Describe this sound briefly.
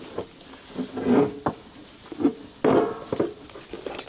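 Irregular taps, clinks and scrapes of kitchenware being handled, with a few sharper knocks.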